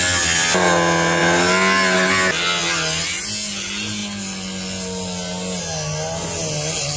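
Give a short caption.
Electric angle grinder cutting through the bottom of a metal garage door. The motor's pitch dips and wavers as the disc bites into the steel.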